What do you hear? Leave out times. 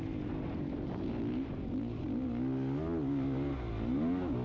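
Competition vehicle engine under hard use, its pitch repeatedly climbing and dropping as it revs up and backs off through gear changes.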